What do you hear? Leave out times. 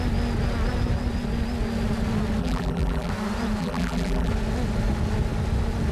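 3DR Solo quadcopter's motors and propellers humming steadily, picked up by the camera mounted on the drone itself.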